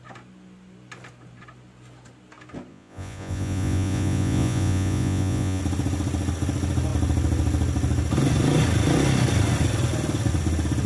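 Honda EX5 motorcycle's four-stroke single-cylinder engine, side cover off with the flywheel exposed, starting about three seconds in after a few light clicks, then running steadily and getting a little louder from about eight seconds in. It is a test run to see whether the newly fitted gasket and oil seal stop the oil leak.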